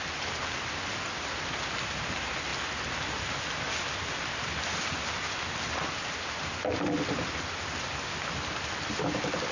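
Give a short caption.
Steady rain falling, with a few short knocks and thuds.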